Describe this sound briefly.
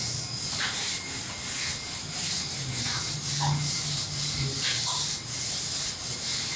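Cloth wiping a whiteboard clean: faint, repeated rubbing strokes.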